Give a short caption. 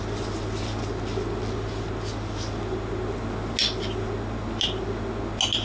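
A metal fork clinking sharply against a ceramic plate while it cuts through a slice of sponge cake.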